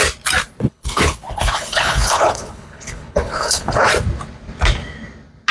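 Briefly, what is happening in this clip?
Packing a cardboard record mailer.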